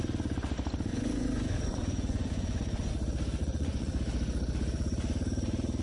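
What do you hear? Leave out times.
Suzuki DR650's single-cylinder four-stroke engine under way on a dirt trail.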